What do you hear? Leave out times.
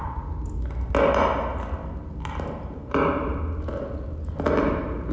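Dry chalk being bitten and chewed.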